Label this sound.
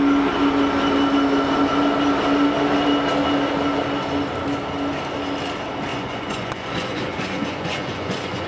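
freight train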